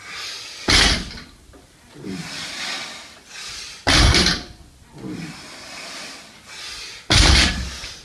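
A 190 kg barbell loaded with bumper plates dropped onto a rubber floor mat three times, about three seconds apart, as the deadlift reps are lowered. Each is a loud heavy thud with a short rattle of the plates. Hard breathing from the lifter is heard between the drops.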